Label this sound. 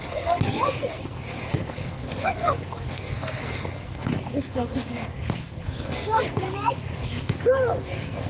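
caster board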